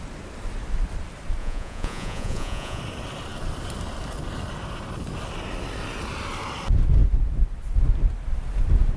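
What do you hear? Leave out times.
Wind buffeting the microphone outdoors, a gusting low rumble.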